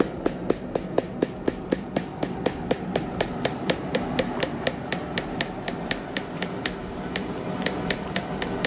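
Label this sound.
ladle stirring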